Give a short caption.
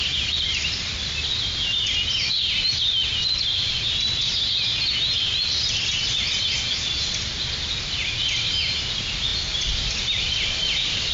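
Dawn chorus of many songbirds singing at once: a dense, continuous mix of high chirps and trills, over a faint low hum.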